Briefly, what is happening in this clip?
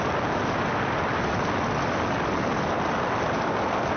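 Steady noise of a light propeller aircraft in flight: the engine and the rush of air over an outside-mounted camera, one even level throughout.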